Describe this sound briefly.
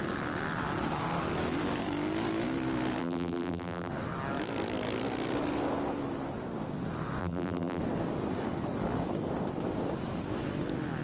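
Motocross bike engine revving hard at race pace, heard close from the rider's own camera. The pitch climbs and drops back again and again as the rider accelerates, shifts and rolls off for turns on a rough dirt track.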